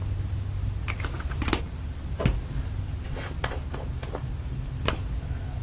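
Sparse light clicks and taps from fingers handling a small plastic jar of chunky silver glitter, about seven in all at uneven intervals, over faint room tone.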